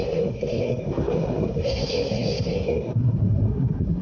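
Three hissing breaths through a fighter oxygen mask's regulator over a steady engine hum inside the cockpit. About three seconds in this cuts to a low outdoor rumble with wind on the microphone.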